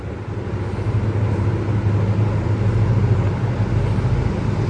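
Steady low background hum with a faint rumble, unchanging throughout.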